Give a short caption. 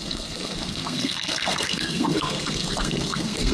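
River water trickling and splashing.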